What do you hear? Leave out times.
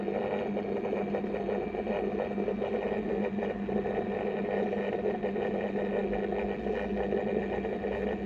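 A motor running with a steady hum that does not change.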